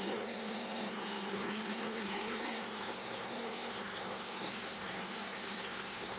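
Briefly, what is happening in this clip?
Toyota MR2 Spyder's 1.8-litre four-cylinder engine heard from inside the cabin at track speed.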